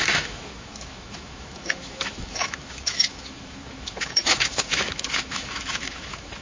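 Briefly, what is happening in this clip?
Irregular light metallic clinks and taps as steel vise jaws, screws and small tools are handled, mixed with short scratchy marker strokes on paper.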